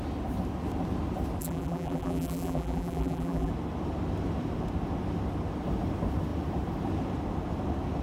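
Steady low road and tyre rumble of a car driving at highway speed, heard from inside the cabin.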